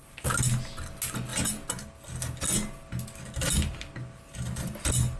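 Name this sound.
hand saw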